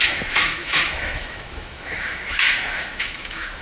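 Sharp single shots of airsoft guns firing semi-auto, echoing in an indoor hall: three in quick succession in the first second, then one more about two and a half seconds in.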